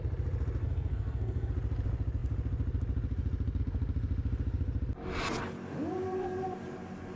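A loud engine running with a rapid, steady beat. About five seconds in it cuts off abruptly and a short burst of hiss follows, then a quieter sound that rises in pitch and levels off.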